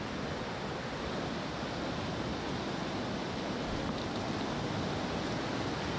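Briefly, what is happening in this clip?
Steady, loud rushing of a fast-flowing mountain stream.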